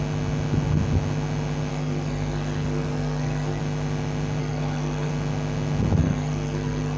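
Steady low electrical hum, a mains-type buzz in the recording, with two faint brief sounds, one about a second in and one near the end.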